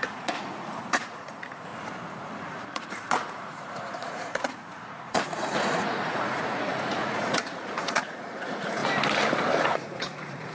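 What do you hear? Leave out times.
Skateboard wheels rolling on concrete, with many sharp clacks of the board popping, landing and striking rails and ledges.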